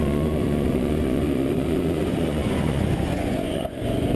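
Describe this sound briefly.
Go-kart's small petrol engine running hard, recorded on board: its pitch climbs steadily along each straight and drops back into each corner, several times over.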